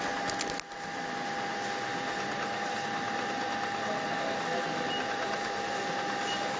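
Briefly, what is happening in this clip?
CNC milling machine running steadily, its spindle giving a constant whine over a mechanical hum.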